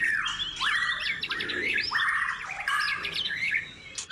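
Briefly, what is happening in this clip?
Caged white-rumped shamas singing in a dense, overlapping stream of loud whistled phrases, quick trills and harsh calls, more than one bird at once.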